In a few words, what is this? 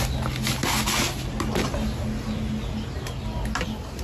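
knocks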